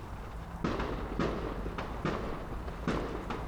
Soundscapes > Urban
Bonfire Night United Kingdom 2025
Ten minutes of fireworks during Bonfire Night on an urban street in the United Kingdom.
bonfire, firecrackers, fawkes, explosion, bang, bangs, field-recording, united, kingdom, boom, huge, night, rockets, fire-works